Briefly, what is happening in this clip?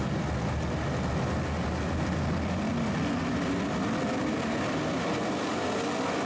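A field of IMCA Modified dirt-track race cars racing as a pack, their V8 engines blending into a loud, continuous drone whose pitch rises and falls as cars pass.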